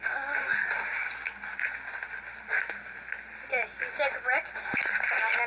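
Indistinct voices in snatches, with several sharp clicks and rubbing noises from a handheld camera being moved about.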